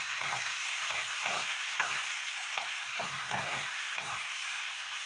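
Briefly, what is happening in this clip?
Small octopus and vegetables in red pepper seasoning sizzling in a frying pan as they are stir-fried with a wooden spatula and spoon: a steady frying hiss with frequent soft knocks and scrapes of wood against the pan.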